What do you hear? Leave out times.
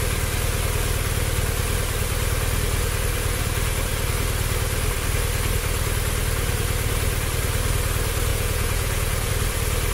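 A vehicle engine running steadily with a low, even hum, with no revving or change in speed.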